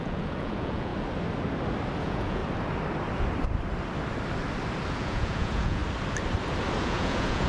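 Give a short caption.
Shallow sea water sloshing and washing around a microphone held at the water's surface.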